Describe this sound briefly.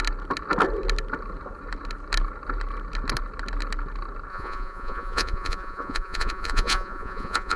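Bicycle riding over a rough forest dirt trail, with a low rumble and the frame and mounted camera rattling and clicking as it jolts over bumps, heavier knocks on a few larger bumps.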